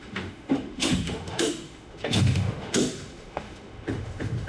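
Clanks and knocks of metal hardware as a car is strapped down on a chassis dyno, with four louder knocks spread through the middle and light clicks between them.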